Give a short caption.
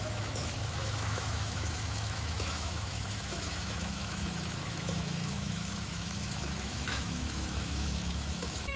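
Chicken pieces sizzling steadily in hot oil in a steel wok-style pan as they are stirred, with a few sharp clinks of the metal spatula against the pan.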